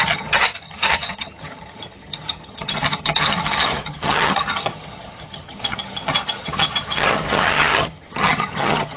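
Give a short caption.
Sealey MC5905 motorcycle scissor jack being wound down with a spanner on its screw: a run of irregular metallic clicks and rattles from the spanner, screw and scissor arms as the jack lowers. The clicks ease off in the later part.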